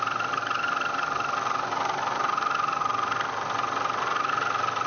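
Milling machine running with a home-made cutter, made from an exhaust valve fitted with an insert, cutting a valve relief pocket into a race-car piston. It gives a steady high whine over a constant machine hum, the pitch wavering slightly.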